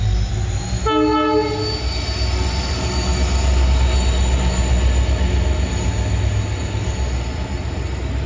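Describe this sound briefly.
A WDP4D diesel locomotive hauling a passenger train approaches and passes.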